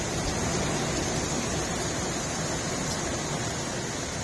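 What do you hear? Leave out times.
Heavy wind-driven rain pouring down steadily, a dense even hiss.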